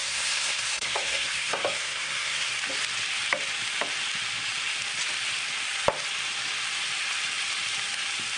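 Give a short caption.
Steak sizzling in an iron skillet over a wood fire: a steady hiss of frying fat.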